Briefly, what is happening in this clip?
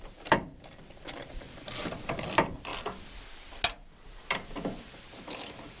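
Pickup tail light assembly being pushed and snapped back into its mounting: a run of sharp plastic clicks and knocks.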